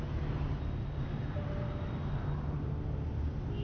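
City street traffic: a steady low rumble of engines and tyres, with a couple of short faint tones, about one and a half seconds in and again near the end.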